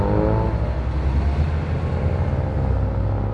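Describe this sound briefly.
Ford Focus RS test car's turbocharged four-cylinder engine pulling hard past on track.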